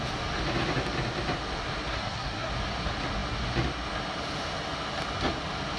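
R32 subway train running through a tunnel, heard from the front car: a steady rumble of wheels on rails with a few sharp clacks over rail joints.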